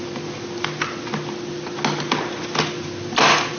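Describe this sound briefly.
Handling noise from a plastic netbook case: fingers rubbing and tapping on its underside.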